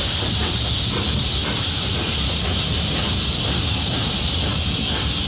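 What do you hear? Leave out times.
Steam locomotive hissing steam while the train moves off, with a low rumble underneath.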